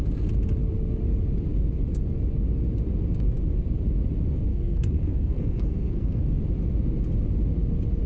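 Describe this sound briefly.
Steady loud rumble of an airliner's cabin in flight on approach to landing, with a faint steady hum running through it.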